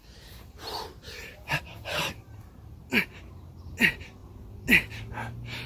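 A man panting hard, worn out from a long run of burpees, with three short grunts that fall in pitch, a little under a second apart, in the second half.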